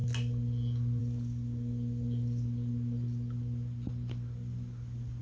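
A restored 1981 Hunter Original ceiling fan's cast-iron, oil-bath motor is switched on with a click and hums steadily as the blades spin up. One sharp click comes about three and a half seconds in.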